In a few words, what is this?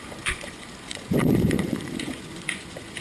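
underwater camera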